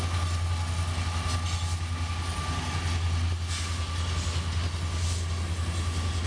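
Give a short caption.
Norfolk Southern freight train's diesel locomotives passing with a deep steady engine rumble.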